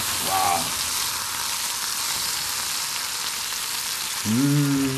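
Morels sizzling steadily as they fry in butter in a pan. A person's voice makes a brief sound about half a second in and a longer drawn-out vocal sound near the end.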